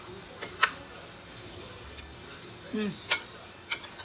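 Metal fork clinking against a plate, four sharp clinks spread out with pauses between them. About three seconds in there is a brief vocal sound falling in pitch.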